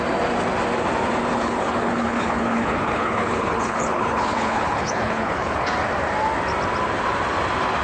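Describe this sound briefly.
Jet engine noise of a Ryanair Boeing 737 touching down and rolling out.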